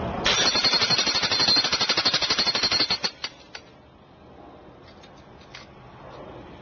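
Electric jackhammer with an Oz-Post driving head, hammering rapidly on a steel post anchor to drive it into firm ground. It stops just under three seconds in, and after that there are only a few light clicks and knocks.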